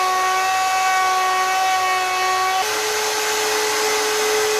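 Plunge router with a flush-trim bit running steadily as it trims a plywood drawer face to a template, a high motor whine. About three seconds in the whine steps up slightly in pitch.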